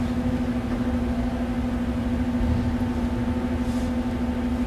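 A steady low hum on one constant pitch, over an uneven low rumble of room noise.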